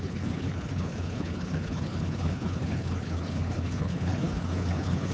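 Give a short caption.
Kubota rice combine harvester running steadily while it cuts.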